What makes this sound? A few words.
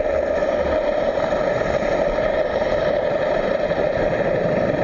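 boat engine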